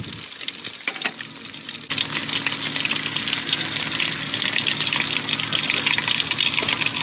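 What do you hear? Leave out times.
Batter-coated banana pieces deep-frying in hot oil: a steady crackling sizzle with scattered sharp pops.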